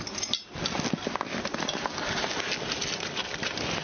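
Hands rummaging through a soft-sided cooler, its contents and their packaging rustling, crinkling and clicking in a dense, uneven patter.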